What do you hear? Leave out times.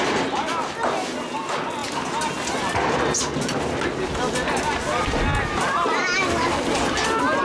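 Indistinct voices of spectators and young players around a youth football field, several talking and calling out over one another.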